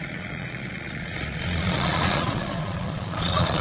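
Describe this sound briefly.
Tractor engine running steadily while its hydraulic tipping trolley dumps a load of soil.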